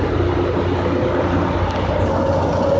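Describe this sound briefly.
Tri-Rail commuter train of bilevel coaches rolling past, pushed by an EMD GP49 diesel locomotive with a 12-cylinder 645 engine. The steady drone grows louder as the locomotive comes alongside.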